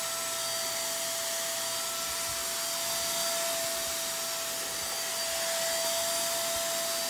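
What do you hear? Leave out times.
APOSEN ST600 corded stick vacuum's 600-watt motor running steadily with a constant whine while vacuuming carpet.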